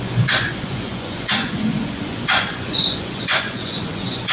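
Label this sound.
clock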